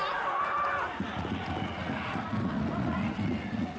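Football stadium crowd: many supporters' voices singing and chanting together in a low mass of sound, following a goal.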